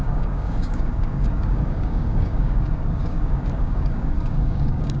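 Steady low rumble of road and engine noise inside a moving car's cabin, with a single click near the end.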